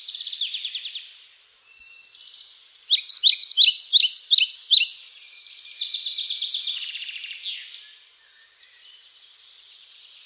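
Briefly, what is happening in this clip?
Birdsong.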